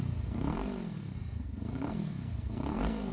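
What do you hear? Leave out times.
Honda CMX500 Rebel's parallel-twin engine idling in neutral.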